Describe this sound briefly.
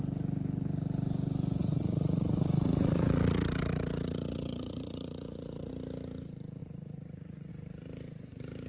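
Go-kart buggy's swapped-in Duromax 7 hp single-cylinder engine running as the buggy drives around a dirt clearing.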